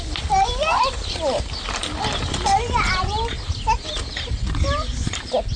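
Farm animals calling in many short, wavering calls, mixed with people's voices.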